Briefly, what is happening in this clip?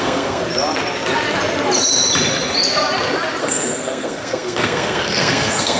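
Indoor football match on a sports-hall floor: the ball being kicked and bouncing in short sharp knocks, with players' shouts and calls over it, all echoing in the large hall.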